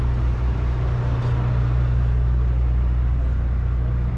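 Steady low hum of a sportfishing boat's engine running, unchanging throughout.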